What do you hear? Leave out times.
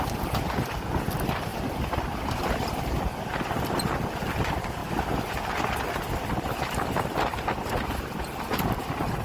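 Wind buffeting the microphone: a steady rumbling noise with scattered crackles.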